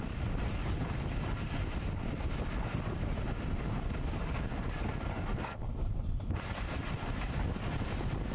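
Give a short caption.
Passenger train running at speed, heard from an open coach window: a steady rush of wheels on rail and wind on the microphone, with rail-joint clicks scattered through it.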